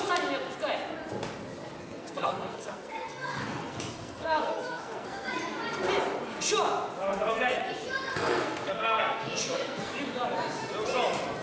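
Indistinct voices calling out in a large, echoing sports hall, with a few sharp thuds among them.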